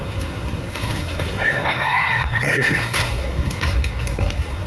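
A single drawn-out bird call about two seconds in, lasting a little over a second and falling in pitch at the end, over a steady low hum.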